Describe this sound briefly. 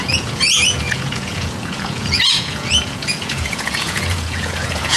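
Flock of rainbow lorikeets chattering while feeding: a string of short, sharp, high calls.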